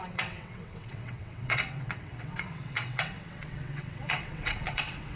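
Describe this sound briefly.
Metal clicks and knocks of a socket wrench on the wheel nuts of a Toyota Avanza's alloy wheel as the nuts are tightened after a brake pad change.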